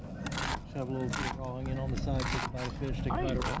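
A knife slicing through a raw onion on a plastic cutting board, a few crisp cuts about a second apart.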